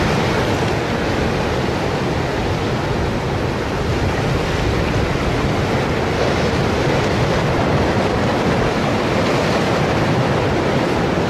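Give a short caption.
Ocean surf breaking and washing around shoreline rocks: a steady rush of waves.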